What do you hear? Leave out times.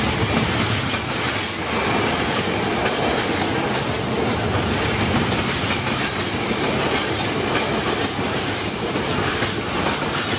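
A freight train of empty flat wagons rolling past close by, its wheels clattering steadily over the rail joints.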